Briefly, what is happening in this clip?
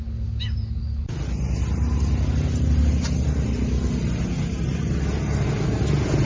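A motor vehicle's engine running with a steady low rumble.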